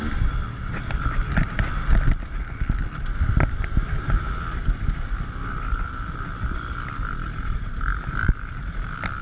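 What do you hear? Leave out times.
KTM 300 EXC's two-stroke single-cylinder engine running under load while riding a rough trail, its pitch rising and falling with the throttle. Frequent knocks and jolts from the bumpy ground, with wind buffeting on the microphone.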